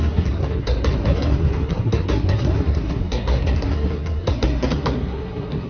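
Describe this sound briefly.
R188 subway train pulling out of the station: a loud low running rumble with many irregular clacks from the wheels crossing rail joints as the cars pass.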